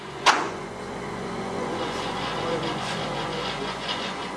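Steady mechanical hum of kitchen equipment, with one sharp knock of kitchenware about half a second in.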